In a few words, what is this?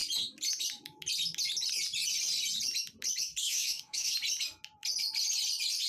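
lovebird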